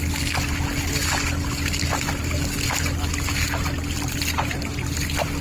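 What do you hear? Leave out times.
Water splashing and sloshing in quick, irregular strokes as a fishing net is swished and shaken in shallow pond water.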